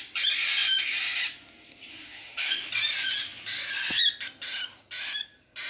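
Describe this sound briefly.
Cockatiel chicks making raspy, hissing food-begging calls: hungry chicks crying to be fed.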